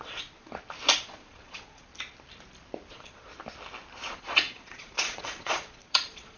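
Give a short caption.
A person chewing mouthfuls of mutton curry and rice: irregular wet smacks, clicks and squelches of the mouth, with a few louder smacks along the way.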